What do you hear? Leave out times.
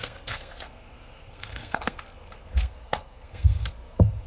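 Paper and cardboard packaging rustling and crinkling as it is handled, with scattered small crackles and several dull low thumps.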